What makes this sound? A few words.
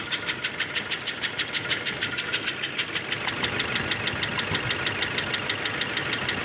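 diesel engine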